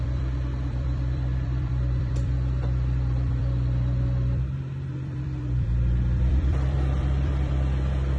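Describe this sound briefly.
Bulldozer's diesel engine running under load, a steady low drone that changes pitch and level as the load comes and goes.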